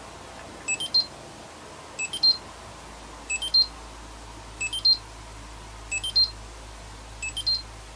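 Futaba T14SG radio transmitter beeping in link mode while it binds to the receiver: a short rising run of three high beeps, repeating about every 1.3 seconds.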